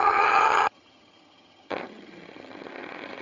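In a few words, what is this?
fart noise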